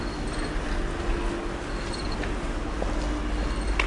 London, UK - Walking with Crickets
Continuing a sonic trend that originated in China during the Tang Dynasty, sound artist Lisa Hall from London College of Communication guides a group on a sound walk, each member carrying a small speaker playing sounds of a cricket. Binaural recording employing PM-01 Luhd microphones into a Tascam DR-05.